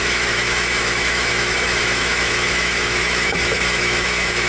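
Steady rush of hurricane wind and driving rain, with one faint knock about three and a half seconds in.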